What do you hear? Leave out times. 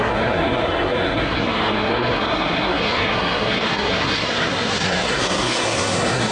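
Jet engines of twin-engine airliners on low final approach, a loud, steady noise that swells and eases as aircraft pass.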